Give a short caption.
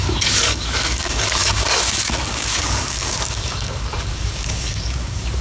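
A hand scraping and digging in dry, crumbly soil inside a field-crab burrow, with dry straw rustling.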